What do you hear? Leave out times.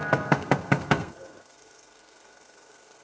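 A hand knocking quickly on a front door with a metal panel.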